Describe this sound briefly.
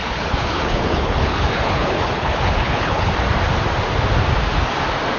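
Choppy surf breaking and washing up the beach, a steady rush.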